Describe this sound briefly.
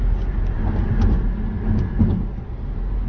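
Road and wind noise of a car driving at highway speed, heard from inside the cabin: a steady low rumble with a few faint clicks.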